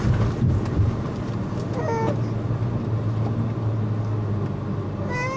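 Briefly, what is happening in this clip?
Toyota FJ Cruiser's 4.0-litre V6 running at low speed as the truck crawls down a rough dirt trail.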